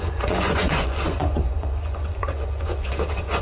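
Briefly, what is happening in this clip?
Kitchen knife cutting through thawed raw meat on a cutting board: soft scattered slicing and scraping.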